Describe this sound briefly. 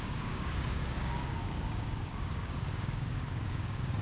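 Steady road traffic noise on a city street, a continuous rumble of passing vehicles.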